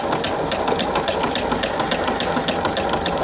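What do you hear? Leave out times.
Husqvarna Viking sewing machine stitching a decorative stitch at a steady speed: a fast, even ticking of the needle mechanism that keeps up without a break.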